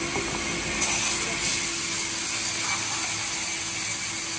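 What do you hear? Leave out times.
Large vertical band saw running and cutting through timber, a steady hum.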